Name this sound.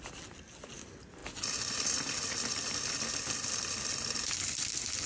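simmering pot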